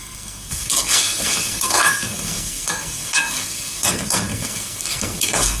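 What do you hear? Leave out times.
Slotted metal spatula scraping and clinking against a metal wok as vegetables stir-fry with a steady sizzle. The strokes come irregularly.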